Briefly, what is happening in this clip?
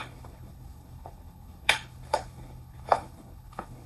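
Wooden spatula knocking against a bowl while stirring and breaking up leftover cooked rice: about half a dozen sharp knocks at irregular intervals, with fainter scrapes between them, over a low steady hum.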